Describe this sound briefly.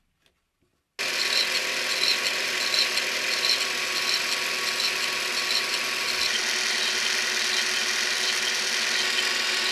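Mini lathe running steadily while turning a metal bar.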